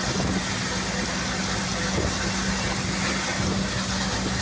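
Ashok Leyland tipper truck's diesel engine running steadily on the highway, heard from inside the cab as a constant hum over road and wind rumble, with a few short knocks and rattles.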